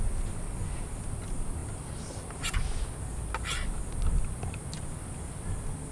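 Steady high-pitched insect chorus, with a metal spoon clinking sharply twice against a metal camping pot as instant noodles are stirred, about two and a half and three and a half seconds in.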